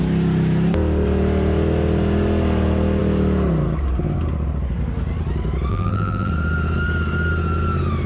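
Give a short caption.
Side-by-side UTV engines running and revving over rough trail, the pitch rising and falling with the throttle.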